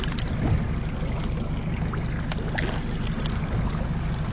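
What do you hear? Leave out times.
Yamaha outboard motor running steadily at slow trolling speed, a low hum, with water lapping and trickling along the hull and a few faint clicks.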